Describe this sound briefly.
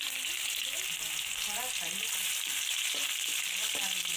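Sliced onions sizzling in hot oil in an aluminium kadai, with a steel ladle stirring and scraping against the pan now and then.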